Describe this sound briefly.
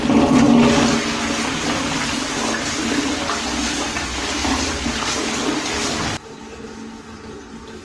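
Toilet being flushed: a few clicks of the flush mechanism.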